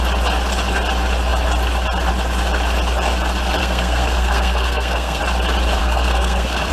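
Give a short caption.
Chunks of chuck roast sizzling steadily as they brown in a nonstick skillet, turned now and then with tongs, over a constant low hum.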